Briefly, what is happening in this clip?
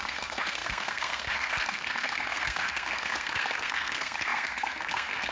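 Audience applauding.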